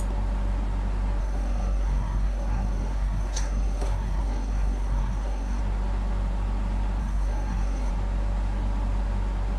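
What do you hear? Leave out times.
A steady low electrical or mechanical hum with several steady tones above it, at an unchanging level, and a few faint light clicks and taps as the resistor board is handled with tweezers and a soldering iron.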